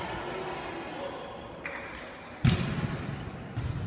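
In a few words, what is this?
volleyball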